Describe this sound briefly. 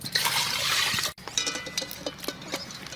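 Water splashing and sloshing as live lobsters are scrubbed by hand in a large aluminium basin.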